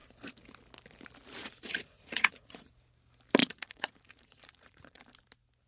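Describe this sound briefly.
Hands squeezing and stretching slime, giving a dense run of irregular small crackles and pops.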